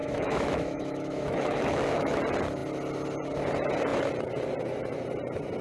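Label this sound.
motorcycle engine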